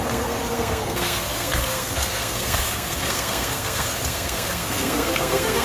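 Food sizzling as it fries in hot oil in a pan: a steady hiss with scattered pops.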